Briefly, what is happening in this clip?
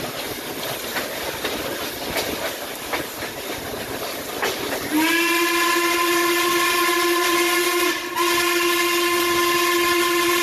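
Steam whistle of Baldwin 2-6-6-2 articulated locomotive 1309 blowing for a grade crossing.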